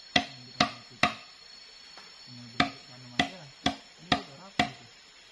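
A knife chopping sugar palm fronds in quick, sharp strokes, about two a second: four strokes, a pause of about a second and a half, then five more.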